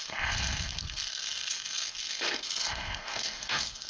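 Small metal dental instruments and parts being handled, with light clicks and rattling and two sharp clicks near the middle, the second one louder.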